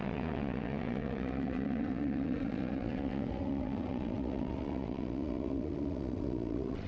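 Jet fighter flying overhead, a loud broad roar over the motorcycle's running engine and wind noise. The roar ends abruptly near the end.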